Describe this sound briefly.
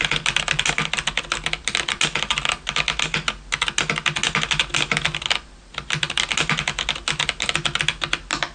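Typing on a KBDfans Tofu 65% aluminum keyboard with stock NovelKeys x Kailh BOX Heavy Burnt Orange tactile switches (60g/80g), an aluminum plate and GMK keycaps.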